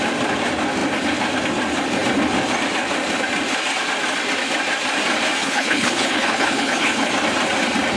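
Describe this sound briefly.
Freight train of covered hopper cars rolling past close by: a loud, steady rumble and rattle of steel wheels on the rails.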